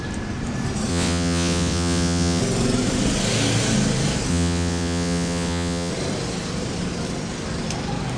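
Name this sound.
vehicle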